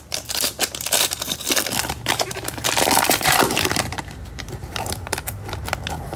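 Foil wrapper of a Panini Prizm baseball card cello pack being torn open and handled, crinkling and crackling, loudest about two and a half seconds in.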